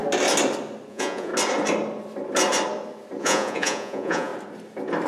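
Metal clanking from the foot pedal of a Harbor Freight motorcycle lift table as it is fitted and worked, about one clank a second.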